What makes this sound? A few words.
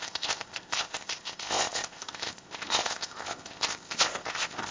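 card pack wrapper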